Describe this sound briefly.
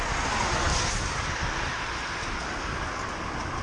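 Wind rushing over a moving bicycle camera's microphone, mixed with road traffic noise.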